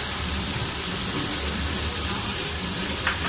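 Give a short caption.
Fried tomato-and-spice masala sizzling steadily in its own released oil in a kadai, a dollop of yogurt just added on top. The oil has separated from the masala, the sign that the masala is fully fried.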